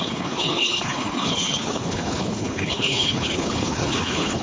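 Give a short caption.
Steady wind and road noise from riding a motorbike through busy city traffic.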